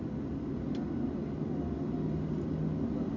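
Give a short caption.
Inside the cabin of a Boeing 737-700, the steady low rumble of its CFM56-7B jet engines and cabin air.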